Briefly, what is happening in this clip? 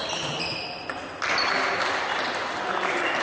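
Table tennis rallies: a celluloid-type plastic ball clicking off rackets and the table in quick series, with pauses between points.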